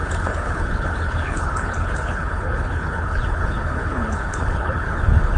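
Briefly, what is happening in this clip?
Steady outdoor rumble of wind on the microphone, with faint, short, high-pitched bird chirps scattered through it.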